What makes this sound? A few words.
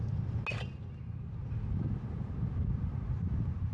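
baseball impact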